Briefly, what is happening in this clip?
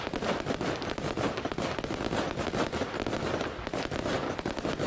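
Fireworks display: aerial shells bursting one after another with dense, continuous crackling and bangs.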